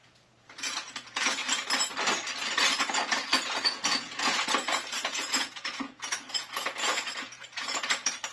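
Metal hand tools rattling and clattering for several seconds as someone rummages through a toolbox looking for a pick, over a faint steady hum.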